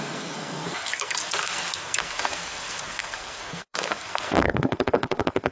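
Water dripping and trickling, then a loud, rapid run of splashing pulses lasting about a second and a half, as a caught chub is lowered by hand back into the lake.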